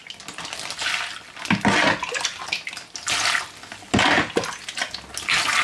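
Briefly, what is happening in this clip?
Thick plastic freezer bag rustling and crinkling in irregular bursts.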